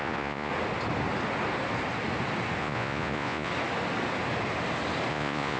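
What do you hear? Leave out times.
Steady outdoor noise of city traffic with wind rushing on the microphone.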